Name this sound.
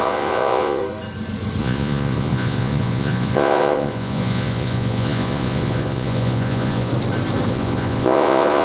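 train horn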